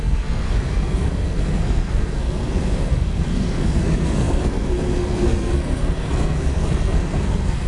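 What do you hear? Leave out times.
CSX coal train's freight cars rolling steadily past through a grade crossing: a loud, continuous rumble of steel wheels on the rails.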